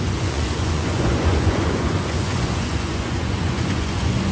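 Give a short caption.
Heavy rain falling steadily, an even hiss without distinct drops or breaks.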